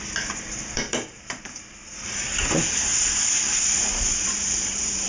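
Oyster mushrooms sizzling in butter in a stainless steel frying pan, with a few sharp metal clicks and knocks about a second in. The sizzle grows louder from about two seconds in.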